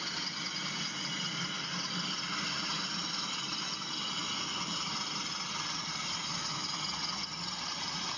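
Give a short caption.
OO gauge model train running: a class 20 diesel locomotive model hauling a rake of HAA merry-go-round hopper wagons, a steady whirring and rattling of motor and wheels on track.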